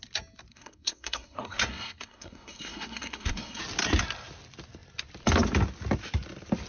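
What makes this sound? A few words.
tube bender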